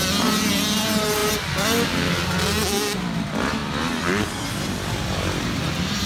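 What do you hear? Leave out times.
Several motocross dirt bikes being ridden around a dirt track, their engines revving up and easing off over and over as the riders accelerate out of turns and over jumps.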